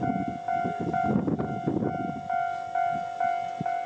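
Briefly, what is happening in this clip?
A level crossing's warning bell ringing on and on in an even, pulsing beat, over the rumble and clicking of a Wakayama Electric Railway 2270-series electric train rolling in on the rails.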